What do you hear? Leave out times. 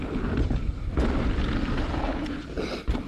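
Mountain bike ridden down a dirt-and-rock trail: a steady rumble of tyres and wind on the microphone, with rattling from the bike and a sharp knock now and then as it hits rocks.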